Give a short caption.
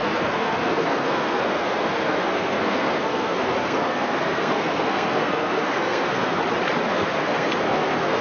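Shallow, rocky creek running over stones: a steady rush of flowing water.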